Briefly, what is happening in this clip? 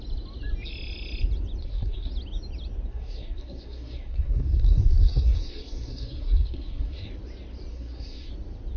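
Several songbirds singing.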